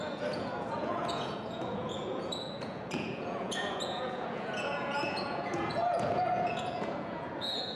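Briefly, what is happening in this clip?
Basketball being dribbled on a hardwood gym floor, with many brief high sneaker squeaks and indistinct shouts from players and spectators, all echoing in the large gym.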